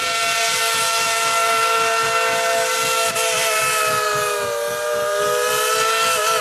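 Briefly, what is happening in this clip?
Steam locomotive whistle (Tweetsie Railroad No. 12) blowing one long, sustained blast.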